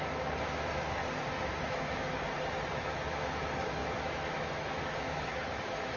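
Intercity coach running steadily at low revs, with a constant engine and air-conditioning hum and no revving.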